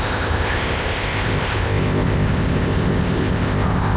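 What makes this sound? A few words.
car exhaust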